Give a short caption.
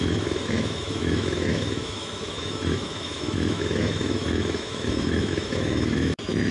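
Electric hand mixer running steadily, its beaters churning cake batter in a plastic bowl as the last of the boxed cake mix is blended in: a steady motor whine over wet churning and slapping.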